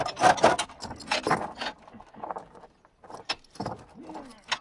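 Steel chain rattling and clinking as it is handled and looped around a metal engine run stand. The rattling is dense for about the first two seconds, then comes as scattered sharp clinks.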